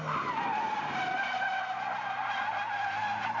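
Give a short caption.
Cars drifting: tires squealing continuously as they slide, over engines whose revs repeatedly rise and fall under throttle.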